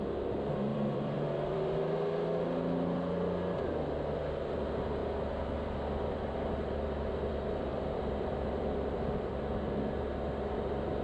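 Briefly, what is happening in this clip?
Motorcycle engine running as it is ridden along a winding road, its pitch stepping up and down a few times between longer steady stretches, over a steady rush of road and wind noise.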